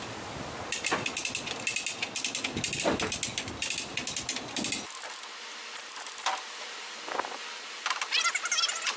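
A 2-ton come-along being ratcheted by its handle, giving runs of quick pawl clicks as it hoists a pickup's bed by rope. The clicking is dense for the first few seconds and sparser after about five seconds.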